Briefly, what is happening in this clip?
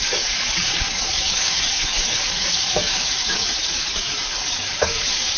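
Raw green banana and potato pieces dropped into hot oil in a kadai.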